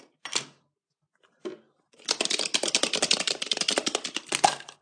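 Dense crinkling and crackling of plastic, beginning about two seconds in and lasting about three seconds, as a plastic surprise egg is handled and opened.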